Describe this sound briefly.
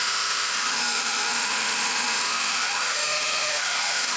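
Two-stroke engine of a gas-powered Makita cut-off saw running at full throttle while its abrasive disc grinds through the cast-iron drive housing of an old mowing machine.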